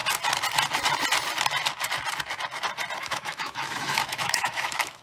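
Potato chips crunching as they are chewed, a rapid dense crackle that cuts off suddenly about five seconds in.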